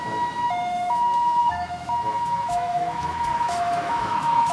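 Ambulance siren sounding a two-tone hi-lo pattern, switching between a higher and a lower note about once a second.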